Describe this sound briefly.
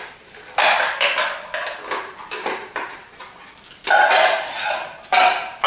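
Hands rummaging in a hiking backpack: its nylon fabric and a dry bag rustling in a series of short scrapes and crinkles.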